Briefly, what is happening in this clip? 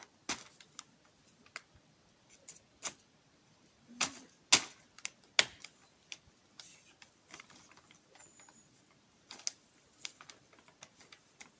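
Claw hammer driving nails into a wooden post to fix plastic sheeting. A few scattered blows come first.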